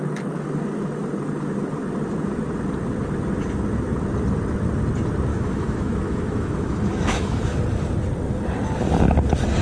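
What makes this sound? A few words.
rooster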